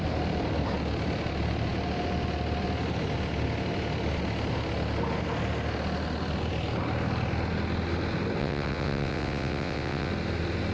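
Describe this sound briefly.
New Holland tractor engine running steadily at working speed, driving a PTO-powered wheat thresher, with the thresher's drum and fan adding a dense, steady whir.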